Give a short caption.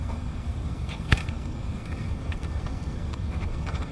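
Light clicks and taps of small metal hardware (lock nut, washer and spring) being picked up and threaded by hand onto a bed plate screw.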